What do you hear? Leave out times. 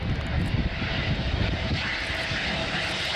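Eurofighter Typhoon's twin EJ200 jet engines running loud and steady as the fighter flies a low, gear-down approach to land.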